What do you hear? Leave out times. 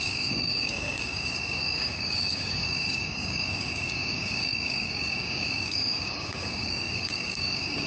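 Night insects chirring steadily at a high pitch, with occasional sharp crackles and pops from a burning wood campfire.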